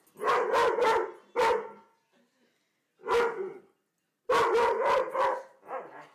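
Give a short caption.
Weimaraner barking during rough play with a person's hands, in several bouts of quick barks.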